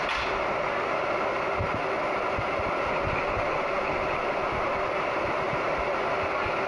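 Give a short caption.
Steady running noise of a subway train, heard from inside the car.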